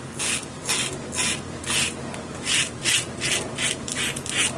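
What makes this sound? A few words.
safety razor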